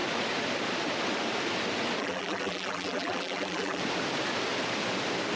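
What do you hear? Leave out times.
Rushing water of a mountain stream or waterfall running high after heavy rain, a loud, steady rush.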